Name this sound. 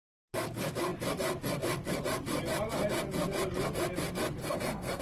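hand saw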